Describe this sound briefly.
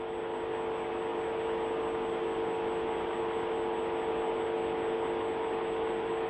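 A steady hum made of several fixed tones over a hiss.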